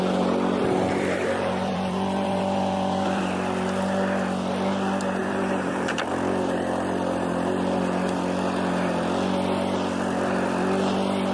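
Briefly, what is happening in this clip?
An engine running steadily.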